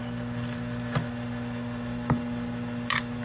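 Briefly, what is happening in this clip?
A steady electrical hum, with a few short clicks and taps as hands work a raw steak in a plastic bowl of marinade.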